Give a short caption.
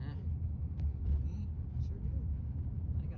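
Steady low rumble of a motor vehicle running, with faint voices now and then.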